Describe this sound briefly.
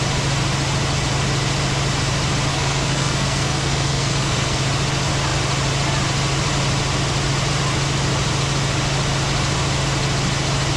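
Helicopter in flight: a loud, steady drone of engine and rotors with a strong low hum.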